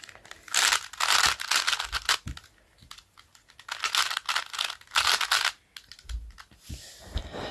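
Plastic 3x3 puzzle cube being turned by hand: quick runs of clacking layer turns in two bursts of about a second and a half with a pause between, then fainter clicks and soft knocks near the end.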